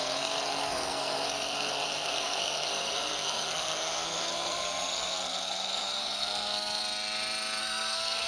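Nitro (glow-fuel) engine of an RC helicopter running at a steady high whine, its pitch slowly rising as the rotor spools up toward lift-off.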